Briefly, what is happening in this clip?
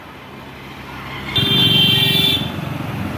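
Tipper lorry's diesel engine running steadily as its dump bed's hydraulic ram lowers.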